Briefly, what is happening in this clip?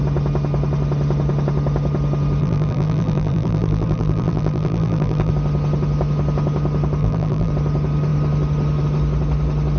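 Bell 47G2 helicopter in level flight, its 260 hp Lycoming piston engine and main rotor running steadily, heard close up from the open cockpit. A strong low hum holds constant, with no change in power.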